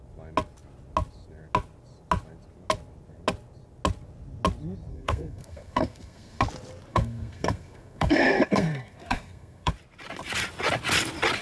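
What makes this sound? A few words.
wood chopping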